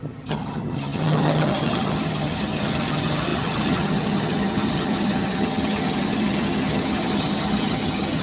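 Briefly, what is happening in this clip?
Doosan portable diesel air compressor starting up.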